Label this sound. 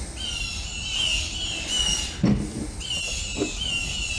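bird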